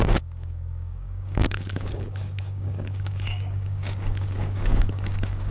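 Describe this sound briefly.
Scattered crunches, scrapes and clicks close to a cat-mounted camera as the cat pushes through dry twigs and debris in a cramped dark space, over a steady low hum.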